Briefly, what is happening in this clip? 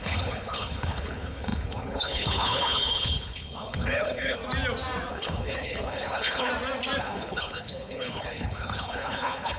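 Basketball game in play: the ball bouncing on the court floor amid players' footsteps, with players' voices calling out, echoing in a large sports hall.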